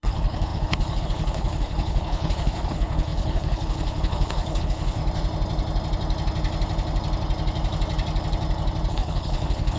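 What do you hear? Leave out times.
Heavy diesel freight locomotive engine running with a steady low pulse beside a train of freight wagons.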